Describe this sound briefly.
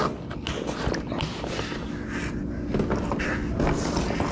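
Clear plastic tackle boxes being handled, shifted and lifted: scattered clicks, knocks and rattles of plastic and the lures inside, with some rustling in between.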